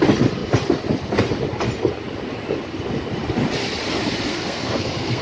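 Electric local train (EMU) running into a station, heard from inside the coach: wheels knock over rail joints several times in the first two seconds over a steady rumble, and a steady hiss joins in a little past halfway.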